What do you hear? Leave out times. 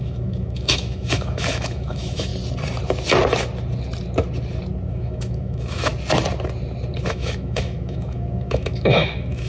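Kitchen knife slicing crisp apple wedges into sticks, each stroke ending in a sharp tap of the blade on the plate.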